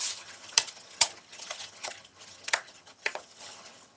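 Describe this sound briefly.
Birdseed poured into a plastic drink bottle.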